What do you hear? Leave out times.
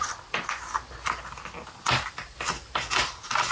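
Light clicks and paper rustling from pages being pressed onto a disc-bound planner's plastic discs.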